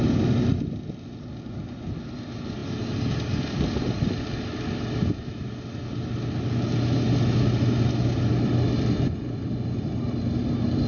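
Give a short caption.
Farm tractor's diesel engine running as it drives with a round bale raised on its front loader. The engine note rises and falls in loudness several times.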